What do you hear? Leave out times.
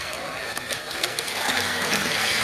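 HO scale model trams running on their track, their small electric motors and wheels making a steady whir.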